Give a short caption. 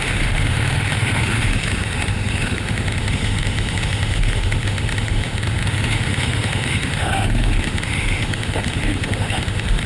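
ATV engines idling steadily, a low, even rumble.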